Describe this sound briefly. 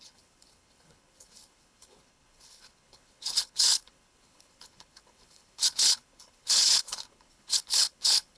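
Irregular short scraping and rustling sounds from gloved hands handling a drain-cleaning cable and plastic drain hoses under a sink.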